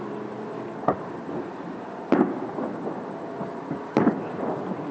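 Aerial fireworks shells bursting: three sharp booms, about a second in, a little past two seconds and a little past four seconds, the last two the loudest, each followed by a short rumbling tail.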